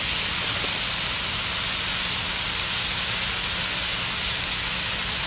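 Shrimp and zucchini sizzling in hot oil in a skillet, a steady, even hiss.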